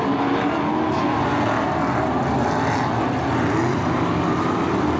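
Several BriSCA F1 stock cars' Chevrolet V8 engines running hard in a race, their overlapping engine notes wavering up and down as the cars pass.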